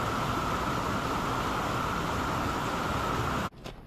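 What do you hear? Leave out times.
Mountain river rapids rushing steadily over boulders, loud and even.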